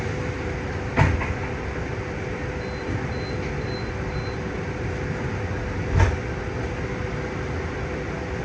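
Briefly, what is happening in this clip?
Transmac city bus interior on the move: steady engine and road rumble under a constant hum.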